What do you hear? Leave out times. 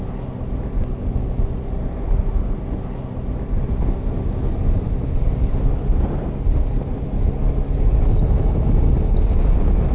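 Yamaha Tracer 9 GT's three-cylinder engine running at a steady cruising note while riding, with wind and road noise rushing over the microphone.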